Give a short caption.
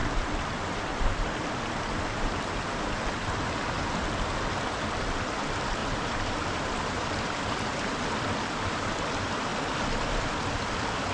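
Steady rush of running water from a small mountain stream.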